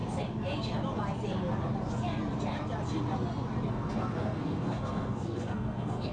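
Steady running rumble of an MTR Tung Chung Line K-Train heard from inside the carriage, with voices talking over it throughout.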